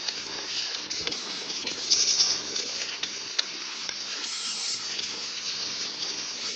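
Light rain pattering steadily, with many small drops ticking through it and a brief louder hiss about two seconds in.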